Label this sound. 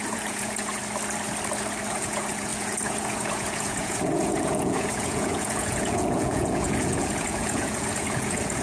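rain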